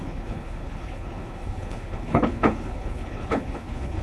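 Diesel engine of a Wright-bodied DAF double-decker bus running with a steady low rumble, heard from the driver's cab. Three short clunks come a little past the middle.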